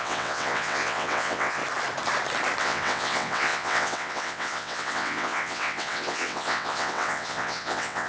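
Audience applauding, many hands clapping steadily, slowly dying down toward the end.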